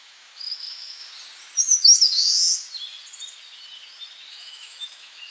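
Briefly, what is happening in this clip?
Birds singing.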